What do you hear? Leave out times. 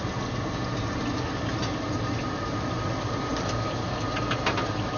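A steady mechanical hum with a faint high whine, broken by a few light clicks and knocks.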